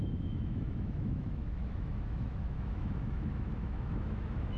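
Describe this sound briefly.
Dense city road traffic: a steady loud rumble of engines and tyres.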